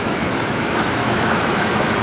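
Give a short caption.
Steady city street traffic noise, an even wash of passing road vehicles.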